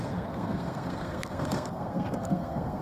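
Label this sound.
golf cart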